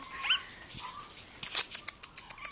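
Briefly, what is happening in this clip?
Young Chihuahua puppies squeaking and whining.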